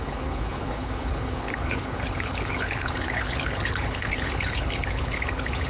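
Goat milk trickling and dripping through a paper filter in a metal strainer into a glass jar, a quick patter of small drips starting about two seconds in. A faint steady hum runs underneath.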